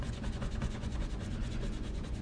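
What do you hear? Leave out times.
A scratch-off game card being scraped with the edge of a small metal willow-leaf spinner blade, in quick, even strokes.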